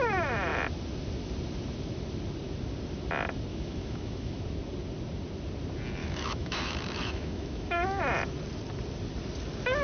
Wooden gate creaks, strong winds, Westwood Marsh, Halesworth, UK - Creaking wooden gate in strong wind, beautiful sunset
Westwood marsh is a very special and atmospheric place with unique wildlife. It is one of the largest reedbeds in the UK surrounded by woodland and heath beside the North Sea and now a Suffolk Wildlife Trust/RSPB nature reserve. I have been coming here for more than 60 years and am always amazed at how unchanged it seems in all that time. Today is a beautiful winter's day with intense bright sun and blue sky. The strong gusty wind hisses through the reeds and rocks trees and people. The old, lichen covered, wooden gates creak and groan. It feels timeless as the evening sun sets below the distant tree line.
England, United Kingdom, 29 January 2022, 16:11